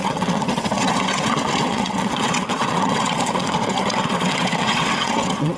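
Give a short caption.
Kids' ride-on Dodge toy truck converted to radio control, its brushless electric motor and gear drive running while the hard plastic wheels rumble over cracked asphalt.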